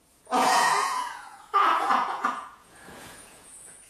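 A man bursting into laughter with his hands over his mouth: two loud outbursts, about half a second and just under two seconds in, each trailing off, then quieter breathy laughing.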